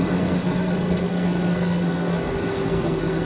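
Cabin noise of a Boeing 737-800 taxiing, heard from a window seat over the wing: the CFM56-7B engines at low thrust give a steady loud hum with a low drone and a faint high whine. The drone's pitch wavers and a second, higher drone joins a little past halfway.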